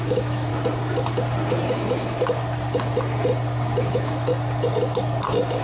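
Soft, quick ticking about three to four times a second over a steady low hum, with two sharper clicks near the end: a computer mouse's scroll wheel and buttons working as the security-camera recording is rolled back.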